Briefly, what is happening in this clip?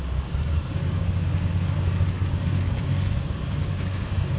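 School bus engine running and road noise heard from inside the cab while driving, the engine note shifting up and down several times as the bus speeds up and slows.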